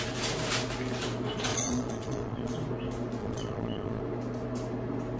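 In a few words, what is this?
paper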